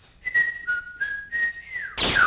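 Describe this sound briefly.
Timneh African grey parrot whistling short phrases of stepping and gliding notes with clicks between them.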